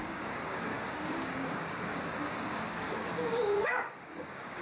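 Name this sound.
dog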